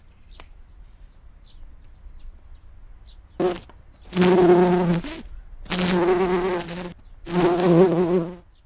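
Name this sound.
insect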